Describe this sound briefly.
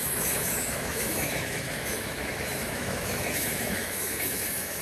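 A freight train of open-top coal hopper cars rolling past: a steady rumble of steel wheels on rail, with irregular clicking from the wheels and a thin, steady wheel squeal.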